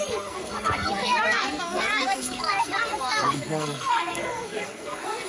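A group of children talking and calling out over one another in high voices.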